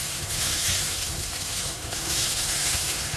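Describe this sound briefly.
Uncooked rice, Chinese long beans and pork sizzling as they are stir-fried in a wok, with a spatula scraping and tossing the mix in repeated strokes.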